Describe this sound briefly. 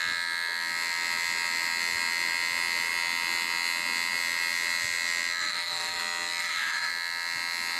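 Electric hair clipper (M-PRO) running with a steady buzzing hum as it is pushed up through short hair to blend a fade, its level swelling slightly with each pass.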